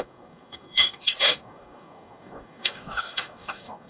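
Eating sounds: sharp mouth smacks and chewing clicks as stewed pork is eaten, a few loud ones in the first second and a half, then softer smacking near the end.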